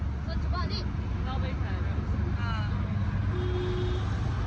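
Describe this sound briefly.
Steady low engine and road rumble inside a moving auto-rickshaw.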